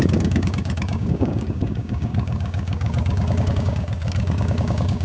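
Motorcycle engine running with a steady low rumble as the bike rides along a sandy dirt track, with rough road and wind noise over it.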